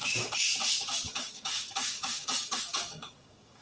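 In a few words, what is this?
spray bottle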